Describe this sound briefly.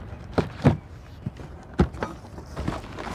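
Corrugated cardboard box being opened: a knife slitting the packing tape along the top and the flaps pulled apart, giving a series of irregular short scrapes and snaps.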